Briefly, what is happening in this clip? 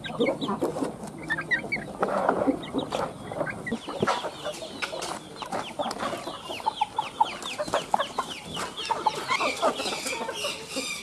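Chickens clucking.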